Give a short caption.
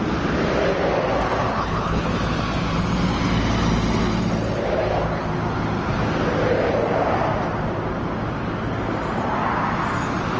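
Motorway traffic: heavy lorries and cars passing one after another, tyre and engine noise swelling and fading as each goes by.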